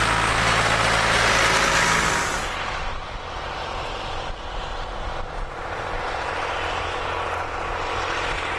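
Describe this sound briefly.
Tractor engines running.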